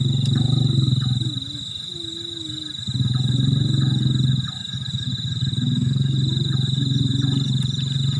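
Frogs croaking in low, rapidly pulsed calls, coming in three bouts of a second or more each, over a steady high-pitched insect trill.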